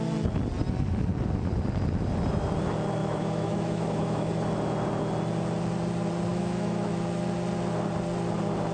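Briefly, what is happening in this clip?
Quadcopter drone's electric motors and propellers whining steadily as it flies, with several tones that shift in pitch as it manoeuvres.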